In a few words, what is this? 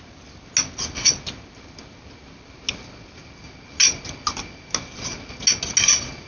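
spoon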